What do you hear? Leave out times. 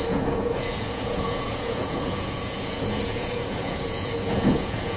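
Meitetsu 3500 series electric train running, heard from inside the car: its IGBT-VVVF inverter and traction motors hum steadily under the rolling noise, with a few rail-joint clacks.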